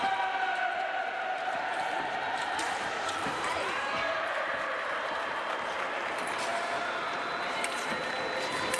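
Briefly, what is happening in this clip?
Foil fencing bout: fencers' feet thudding on the piste with occasional knocks and blade clicks, under shouts and calls in a reverberant hall.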